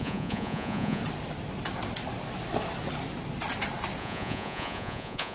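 Concrete mixer pump machinery running with a steady rushing noise, with sharp clacks scattered through it, several coming in quick pairs.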